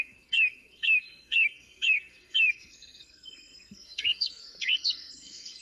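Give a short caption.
Songbirds singing.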